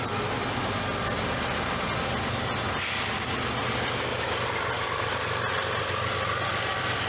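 Freight train passing loudly, with a diesel locomotive engine running steadily under the noise of the train.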